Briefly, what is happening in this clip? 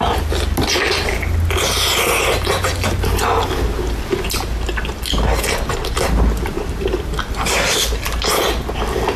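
Close-up biting and wet chewing of braised pork on the bone, full of irregular short clicks.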